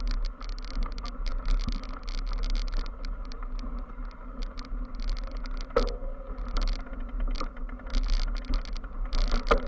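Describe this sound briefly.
Steady wind noise rumbling and buffeting on a small action camera's microphone, with a few sharp knocks scattered through it.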